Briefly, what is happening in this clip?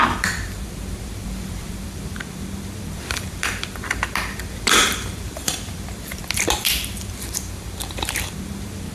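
Hands working slime in a glass bowl: scattered short squishes, clicks and crackles as blobs of slime and clay are pressed into glittery slime and its beads.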